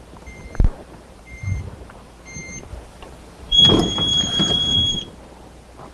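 Hotronix Fusion heat press timer counting down the final press: three short beeps about a second apart, then a long steady beep as the time runs out, with a clatter as the press is opened. A low thump comes about half a second in.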